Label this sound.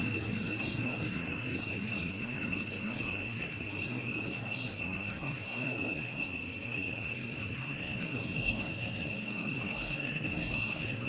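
insects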